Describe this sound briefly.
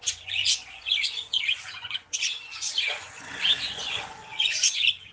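Budgerigars chattering in a steady run of short, sharp chirps and squawks.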